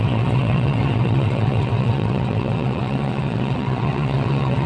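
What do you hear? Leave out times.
Diesel-hauled passenger train rolling slowly past the platform, with a steady low engine drone.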